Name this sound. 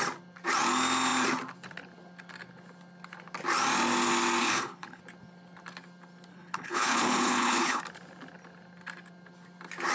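sewing machine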